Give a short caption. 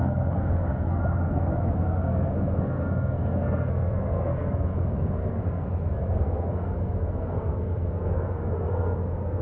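Distant highway traffic.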